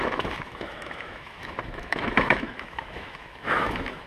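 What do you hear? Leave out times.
KTM 200 XC-W single-cylinder two-stroke dirt bike engine running at low revs while picking its way over rough, rocky trail.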